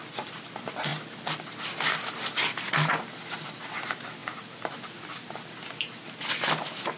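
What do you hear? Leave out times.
Paper pages of a graphic novel being turned by hand: soft rustles and brushing of paper.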